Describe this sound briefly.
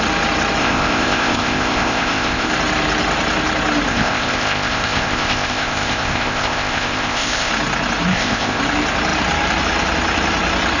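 Heavy truck engine running steadily while the trailer's conveyor unloads sand.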